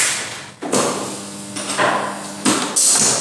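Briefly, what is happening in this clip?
Repeated knocks and clatter from a metal electrical control panel enclosure being handled: its hinged lid unfastened and swung open and the wiring and contactors inside handled. A faint steady hum runs underneath through much of it.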